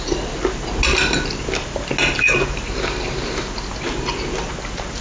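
A few faint clinks and scrapes of cutlery against a plate as fried fish is eaten, in two small clusters about one and two seconds in.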